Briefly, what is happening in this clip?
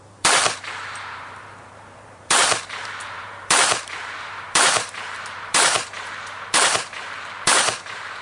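SIG Sauer Mosquito .22 LR pistol firing Norma Tac-22 40-grain rounds: eight single shots.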